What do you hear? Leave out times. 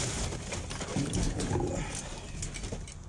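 Trash being rummaged by hand in a metal dumpster.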